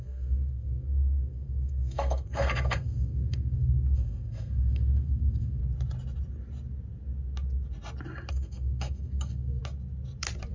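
Fingers handling small rubber damper balls and twine: scattered clicks, rubbing and scratching, heaviest about two and a half seconds in, over a steady low hum.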